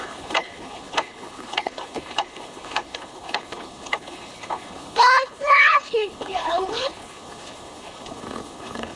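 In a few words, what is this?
child laughing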